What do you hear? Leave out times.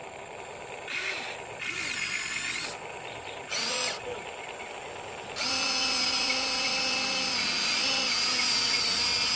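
Electric motors and plastic gearboxes of a Huina radio-controlled excavator whining as its arm and tracks move.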